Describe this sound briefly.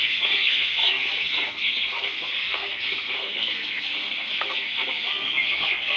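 A dense chorus of many birds calling and chattering at once, high-pitched and steady throughout.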